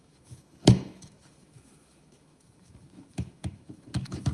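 Handling noise from a neck strap being threaded onto a Canon EOS M50 camera body: one sharp knock about a second in, then a run of small clicks and taps near the end.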